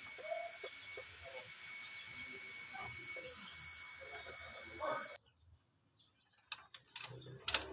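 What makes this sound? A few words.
wrench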